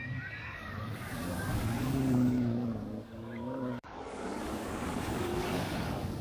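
Cars driving through a flooded ford. First comes a steady engine hum as a car pushes through the water, with splashing underneath. About three and a half seconds in, after a cut, there is a loud, even rush of spray thrown up by an SUV's wheels ploughing through the water.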